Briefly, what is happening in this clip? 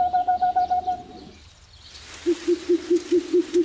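Owl calls over a faint night-time hiss.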